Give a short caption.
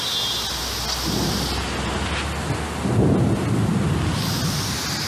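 Heavy rain falling steadily.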